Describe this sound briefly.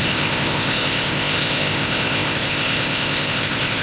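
Pressure washer rinsing snow-foam car soap off a car.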